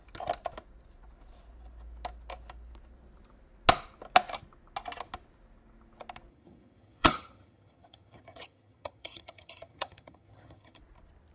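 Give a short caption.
Irregular clicking, tapping and scraping of plastic and metal parts as a modem's internal frame is pried loose from its plastic case with a small tool.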